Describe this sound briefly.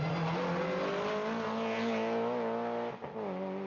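Peugeot 306 S16 rally car's four-cylinder engine at full throttle as the car passes and pulls away.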